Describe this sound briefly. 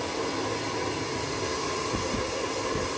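Handheld hair dryer blowing steadily, drying a freshly bathed puppy's coat.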